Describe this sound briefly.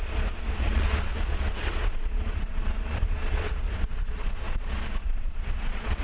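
Backhoe dredger's machinery running with a steady low rumble and a faint continuous hum as it works its bucket.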